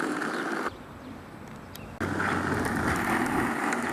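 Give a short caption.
Skateboard wheels rolling over rough asphalt in two runs.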